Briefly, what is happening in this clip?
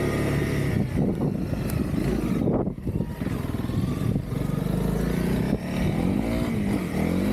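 Honda CRF300L's single-cylinder four-stroke engine running while the bike is ridden.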